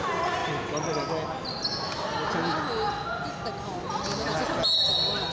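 Basketball bouncing on a hardwood court, with short high sneaker squeaks about one and a half seconds in and again near the end, under voices in a large echoing hall.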